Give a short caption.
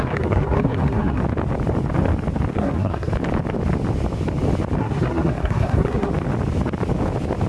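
Ocean surf breaking and washing up the sand, with wind buffeting the microphone as a steady low rumble that sits over it throughout.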